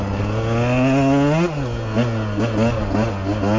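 2022 KTM 125XC two-stroke engine with an FMF Factory Fatty expansion chamber and Powercore 2.1 silencer, ridden under throttle. The revs climb steadily, drop off sharply just under one and a half seconds in, and after a few short throttle blips climb again near the end.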